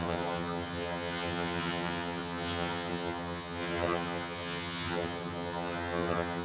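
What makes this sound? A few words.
ambient noise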